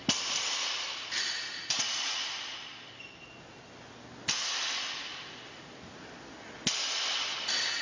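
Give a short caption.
Loaded barbells set down and knocking on the gym floor.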